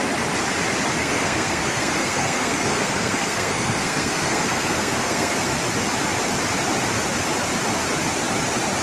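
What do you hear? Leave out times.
Water spilling over a low dam weir and running through a rocky river channel: a steady, unbroken rush of falling water.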